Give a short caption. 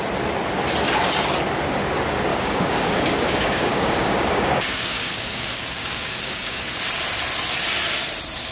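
Water hissing from a garden hose spray nozzle onto wet concrete.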